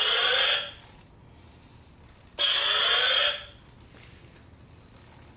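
Two-wheeled self-balancing toy robot's drive motors and gears whirring and rattling, in two bursts of about a second each, the second about two and a half seconds in, with the pitch rising as it speeds up.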